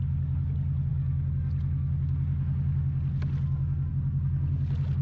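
Engines of a large commercial boat running close by: a steady, low drone with a fast, even pulse.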